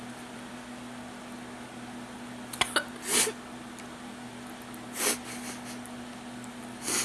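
A crying woman sniffling and catching her breath, short breathy sobs every two seconds or so, with a couple of sharp clicks about two and a half seconds in. A steady low hum runs underneath.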